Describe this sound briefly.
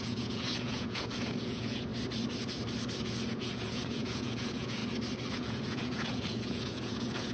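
Scouring sponge scrubbing a brass door knob and lock plate.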